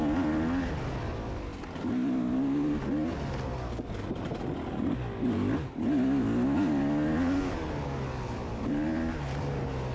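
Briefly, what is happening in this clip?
250cc two-stroke Yamaha dirt bike engine revving up and down over and over as the throttle is opened and closed.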